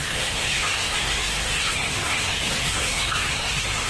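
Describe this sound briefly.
Steady hiss of rain falling, with a few sharp ticks.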